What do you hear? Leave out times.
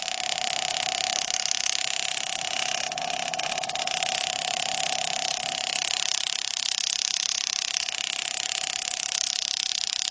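Graver engraving fine lines into a nickel.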